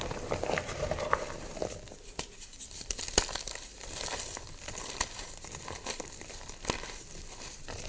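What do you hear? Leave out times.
Reformed gym chalk crushed by hand: dry crunches and crackles of chalk chunks breaking.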